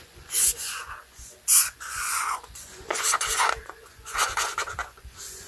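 Black felt-tip marker drawing on lined notebook paper: about half a dozen short, faint strokes as lines and dots are drawn.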